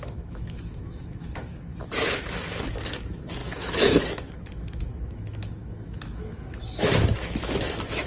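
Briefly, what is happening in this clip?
Handling noise of sneakers and tissue paper in a shoebox: a few short bursts of rustling and rubbing as the shoes are turned over in a hand.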